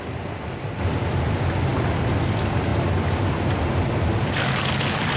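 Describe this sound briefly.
Restaurant kitchen noise.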